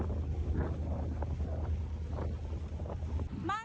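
Wind buffeting the microphone over the steady low drone of a motorboat underway, with rushing water. About three and a half seconds in it cuts off abruptly and a woman's high voice calls out.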